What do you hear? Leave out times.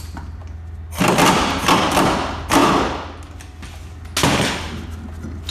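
Sharp metal knocks and clanks from tools and a Honda Civic's rear trailing arm and drum brake assembly as it is worked loose and lifted off.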